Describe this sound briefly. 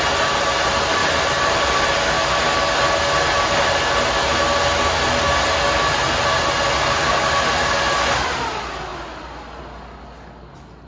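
A bank of six PC cooling fans switched on together.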